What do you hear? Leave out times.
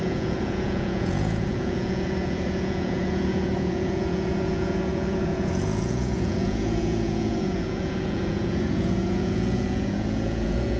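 Polaris side-by-side's engine running under way.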